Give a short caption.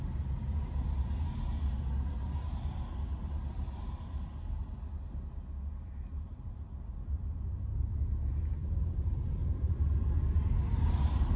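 Car in motion, heard from inside the cabin: a steady low rumble of road and engine noise.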